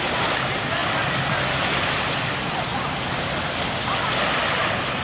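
Small waves washing through the shallows, swelling and easing, with a speedboat engine idling low underneath.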